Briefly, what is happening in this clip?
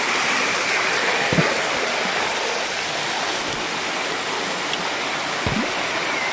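Shallow mountain stream running fast over a rock slab in a steady rushing wash, with a few soft low thumps.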